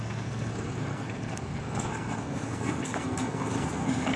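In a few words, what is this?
train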